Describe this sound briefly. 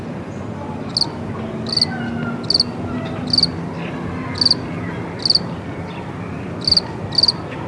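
An insect chirping.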